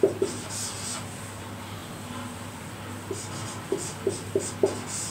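Marker pen writing on a whiteboard: faint strokes and light taps of the tip, a short run near the start, a quiet pause, then a quicker run of strokes in the second half.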